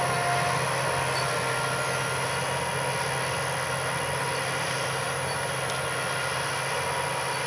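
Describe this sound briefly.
John Deere 8345R tractor's six-cylinder diesel engine running steadily under load while it pulls a 24-foot S-tine field cultivator through the soil. The sound slowly fades as the tractor moves away.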